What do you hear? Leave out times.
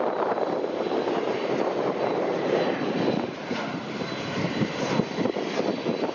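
Boeing 737-800's CFM56-7B turbofan engines on approach and landing.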